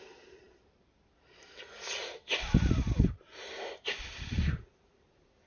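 Two loud sneeze-like snorts close to the microphone, about a second and a half apart, the first after a building breath.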